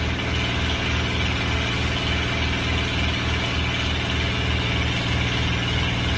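Enclosed lifeboat's diesel engine idling steadily, with a low throb about three times a second.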